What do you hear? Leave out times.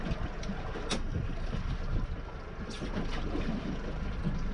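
Small motorboat's engine running underway, a steady low rumble with water noise and scattered knocks against the hull.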